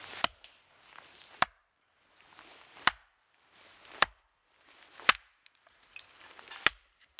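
Axe striking a knotty log of firewood: six sharp chops a little over a second apart, working around a knot in wood that won't split well.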